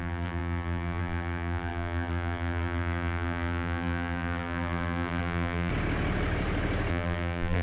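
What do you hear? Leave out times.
Ford F650's 6.7 Cummins diesel engine idling steadily, growing louder as the microphone nears the cab.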